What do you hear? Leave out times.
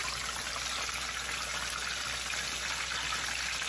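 Chicken pieces frying in hot oil in a cast-iron skillet: a steady crackling sizzle.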